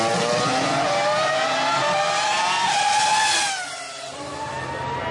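Formula 1 race car engine sound laid over the footage, revving with its pitch climbing, then falling and fading about three and a half seconds in before climbing again.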